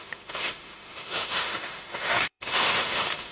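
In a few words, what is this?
rustling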